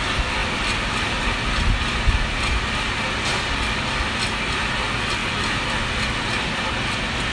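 Vina Roaster drum coffee roaster running: a steady rushing noise with faint ticks every half second to a second, and a few low thumps about one and a half seconds in.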